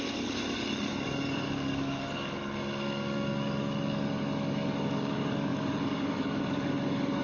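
Electric citrus juicer's motor running steadily with a constant hum while juicing oranges on its with-pulp setting.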